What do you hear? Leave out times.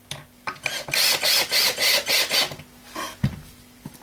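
Cordless drill driving screws into a wooden board in five short bursts. Two of the bursts break into a rapid, even pulsing.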